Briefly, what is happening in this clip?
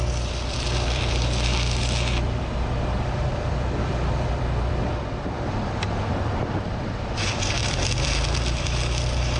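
Stick-welding arc crackling and sizzling in stretches.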